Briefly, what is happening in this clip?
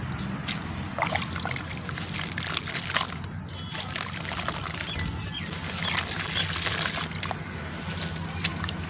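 Soaked charcoal-clay lumps squeezed and crumbled by hand in a tub of water: continuous sloshing and trickling, with many small crackles as the pieces break apart.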